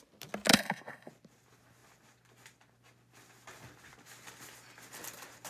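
Handling noise: one sharp knock about half a second in, with a few lighter clicks around it, then faint rustling over a low steady hum.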